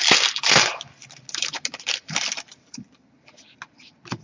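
The shiny wrapper of an Upper Deck SPx hockey card pack being torn open by hand: two loud rips within the first second, then crinkling and small clicks that thin out over the next couple of seconds.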